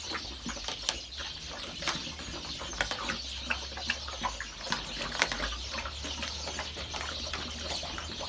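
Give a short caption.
Coonhound puppies eating together from a metal bowl: a steady run of rapid lapping and chewing clicks.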